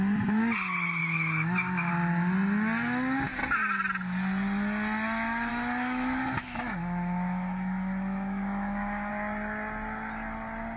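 Turbocharged 1.6-litre four-cylinder Nissan bakkie and Nissan 370Z's 3.7-litre V6 launching in a drag race, engines revving hard and pulling through the gears. The pitch climbs and drops sharply at each upshift, about four times, then holds steady as the cars draw away.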